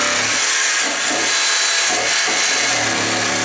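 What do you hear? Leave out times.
Cordless reciprocating saw running steadily as its blade cuts into a wooden board inside the shower-valve wall opening, deepening the space for the faucet body.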